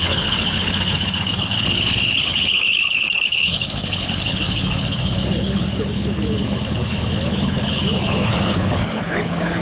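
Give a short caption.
Heavy trucks' diesel engines running steadily as the trucks pull slowly away, with a steady, wavering high-pitched tone over them and voices in the crowd.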